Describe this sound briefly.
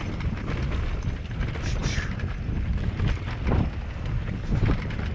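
Norco Sight VLT electric mountain bike descending a rough dirt trail: a steady low rumble of tyre and wind noise, with scattered sharp clicks and knocks at irregular intervals as the bike rattles over bumps.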